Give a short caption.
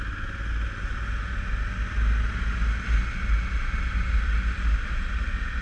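Honda Africa Twin CRF1000L's parallel-twin engine running under way.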